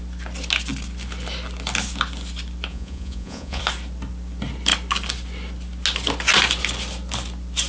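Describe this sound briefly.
Sheet of paper rustling and crinkling as it is folded and creased by hand into a paper airplane wing.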